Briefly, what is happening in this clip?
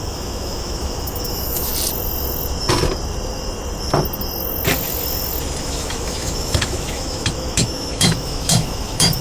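Scattered metallic clinks and knocks from handling and taking apart the rusty steel parts of an antique hand food press, over a steady high-pitched background drone.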